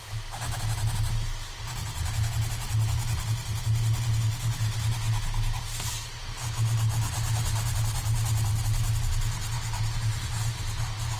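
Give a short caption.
Coloured pencil shading back and forth on sketchbook paper: a continuous scratchy rubbing that swells and falls with each stroke.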